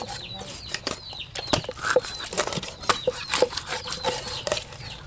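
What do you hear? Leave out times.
Cleaver chopping through a fish on a wooden chopping board: many sharp, irregularly spaced knocks, with chickens clucking and chirping in the background.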